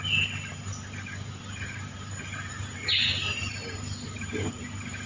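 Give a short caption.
Swamp-forest ambience: a steady high-pitched insect drone with a few short bird calls.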